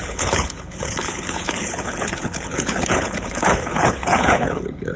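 Aluminium foil crinkling and rustling as gloved hands peel it open. It makes irregular crackles, loudest a little past the middle.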